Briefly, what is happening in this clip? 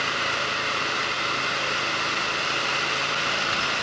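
Motorcycle ride: steady engine hum under heavy wind rush on the microphone.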